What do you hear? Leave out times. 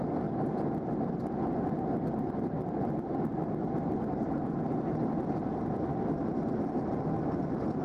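Steady cabin noise of a Boeing 737-800 in cruise: the CFM56-7B turbofan engines and the airflow over the fuselage make an even, unchanging rush.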